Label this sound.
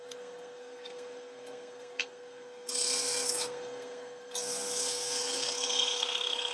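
wood lathe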